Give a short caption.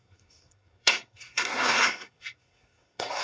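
Metal kitchenware clinking and scraping in a string of separate knocks and scrapes.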